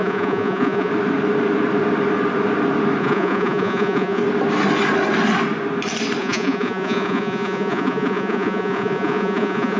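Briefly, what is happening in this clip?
Turin SCARA robot arm running pick-and-place cycles with a vacuum suction gripper: a steady machine hum.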